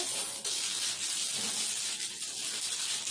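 Plastic packaging crinkling and rustling as hands open a plastic mailer pouch and pull out a bag in a clear plastic wrap, a continuous irregular crackle.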